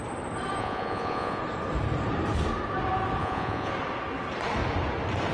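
Noise of a game in a large arena: spectators' voices and shouts over a steady background, with one sharp knock nearly two and a half seconds in.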